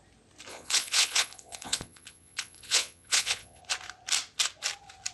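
A plastic 4x4 speed cube being turned by hand: irregular sharp clicks and clacks as its layers turn and snap into line, some in quick runs of two or three.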